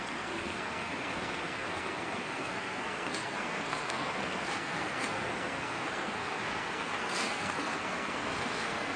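Steady rushing of a stream's flowing water, with a few brief crunches of footsteps on stones and gravel.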